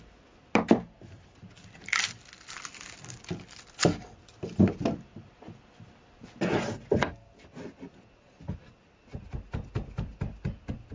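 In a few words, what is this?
circular saw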